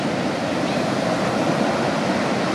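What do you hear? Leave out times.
Ocean surf breaking and whitewater washing up a sandy beach.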